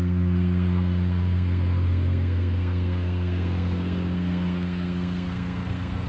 (binaural) man operating a plate compactor, evening a patch of sand at a construction site. the drone fades and morphs as the operator moves behind a concrete manhole.
Poznan, Poland, 7 November